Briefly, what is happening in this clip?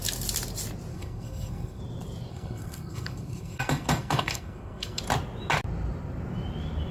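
A plastic ice cube tray and its lid being handled as frozen green chilli paste cubes are popped out and dropped onto the plastic lid: scattered sharp plastic clicks and clacks in several short clusters.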